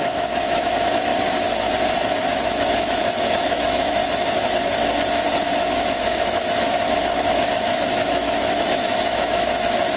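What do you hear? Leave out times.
Small Arduino-controlled CNC lathe turning a steel axle under flood coolant: a steady high whine from the running machine over a constant hiss of cutting and coolant spray.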